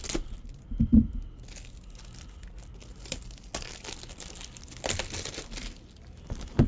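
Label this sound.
pack wrapper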